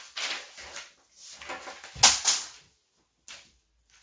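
Handling noise of a plastic French curve ruler being brought across brown pattern paper on a wooden table: rustling and sliding, with the loudest knock a little over two seconds in and a brief scrape near the end.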